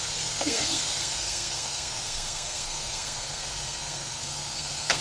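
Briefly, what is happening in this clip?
Coconut and jaggery modak filling sizzling with a steady hiss in a hot pan as it is stirred with a wooden spatula; the jaggery has fully melted and the filling is being roasted dry.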